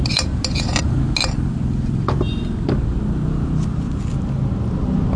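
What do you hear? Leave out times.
Metal spoon knocking and scraping cooked rice out of a plastic bowl onto a plastic lid.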